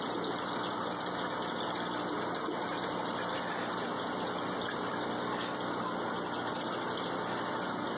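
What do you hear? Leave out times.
Aquarium filter pump running, with a steady rush of moving water over a faint constant motor hum.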